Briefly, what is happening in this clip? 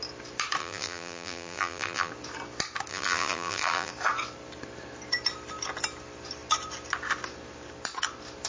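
Nail clippers snipping the excess coil wire leads off the posts of a rebuildable dripping atomizer: a scatter of sharp metallic clicks and small clinks, about five of them louder than the rest.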